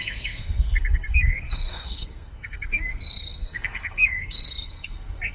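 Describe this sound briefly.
Songbirds singing: a fast trill of rapidly repeated notes.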